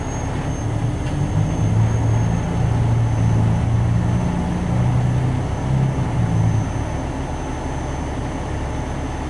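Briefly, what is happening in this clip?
Heavy diesel engine running steadily.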